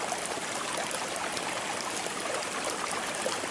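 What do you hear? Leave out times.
Steady rain splashing: a continuous even hiss of water flecked with many small drop clicks, unchanging throughout.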